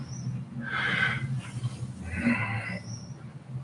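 A person's soft breaths, two of them, about a second in and about two and a half seconds in, as he holds a deep forward-bending stretch.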